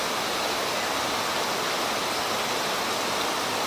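Creek water rushing steadily over rapids, an even unbroken rush of running water.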